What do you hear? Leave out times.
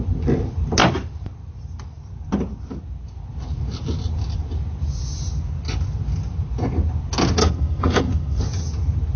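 Scattered clicks and knocks of lock rods, clips and the metal door shell being handled inside a 2012 Nissan Frontier door.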